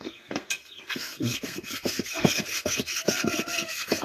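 A sickle blade being sharpened: rapid, regular scraping strokes at about four to five a second, starting about a second in.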